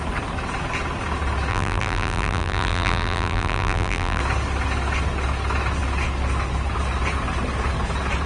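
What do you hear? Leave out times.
Vehicle engine idling steadily, a low even rumble.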